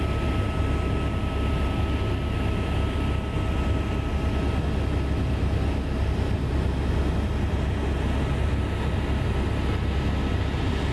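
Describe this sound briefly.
Helicopter in flight heard from inside the cabin.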